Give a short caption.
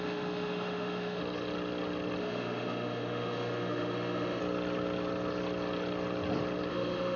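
Aquarium air pump humming steadily, with air bubbling through the tank's box filter.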